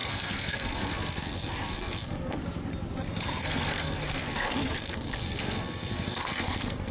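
Spinning reel being cranked to bring a hooked fish in to the bank: a buzzing whir of the reel, stopping briefly twice as the reeling pauses.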